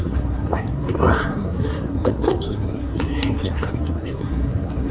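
Rice and curry gravy being mixed by hand on a ceramic plate: soft squishing with scattered small clicks of fingers on the plate, along with chewing.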